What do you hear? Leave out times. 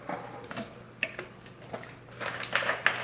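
Knocks and clatter of containers being handled while alcohol is fetched and measured for the soap batch.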